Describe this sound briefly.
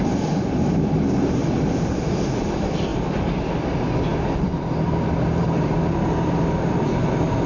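Stockholm Metro C6 subway train heard from inside the car, running through the tunnel and picking up speed.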